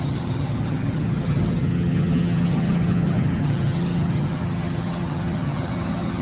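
Crawler excavator's diesel engine running, a steady low hum that grows louder about a second in and then eases back.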